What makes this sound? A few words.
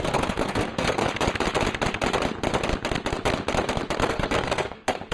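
gunfire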